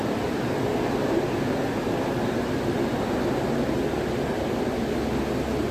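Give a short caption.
Steady loud hum and rumble of a passenger train beside the platform, the Duranto Express's LHB coaches.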